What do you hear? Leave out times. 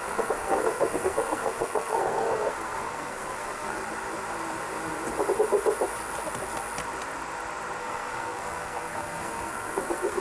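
Mostly quiet, with Dominique chickens making sparse sounds.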